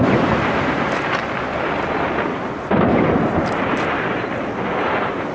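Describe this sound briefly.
Aerial firework shells bursting.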